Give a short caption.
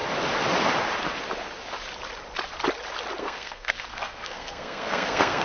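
Ocean surf.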